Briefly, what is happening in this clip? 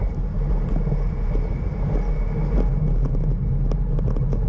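Steady low rumble of wind buffeting the microphone of a camera on a moving road bicycle, mixed with road noise.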